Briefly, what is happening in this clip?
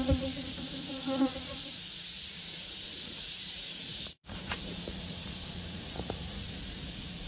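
Grass insects such as crickets chirring in a steady high continuous tone.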